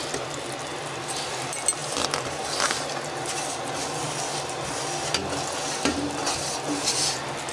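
Melted sugar and water bubbling with a steady hiss in a nonstick pan as cashew powder is tipped in and stirred with a wooden spatula, with a few light clicks of utensils against the pan.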